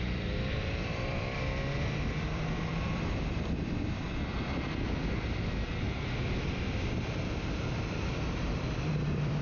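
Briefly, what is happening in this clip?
Motorcycle under way, its engine note rising and falling a few times as the rider works the throttle, over a steady rush of wind noise.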